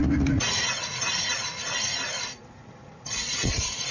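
Steel cleaver blank being ground against a bench grinding wheel: a steady hiss, broken by a short silence just before the middle.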